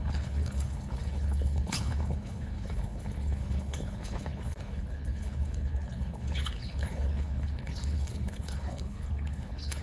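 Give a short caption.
Khmer khor mam stew boiling in a clay pot: a steady bubbling over a low hum.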